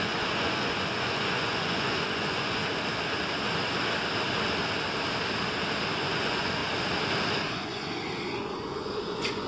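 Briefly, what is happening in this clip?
Gas blowtorch burning steadily with a continuous rushing noise.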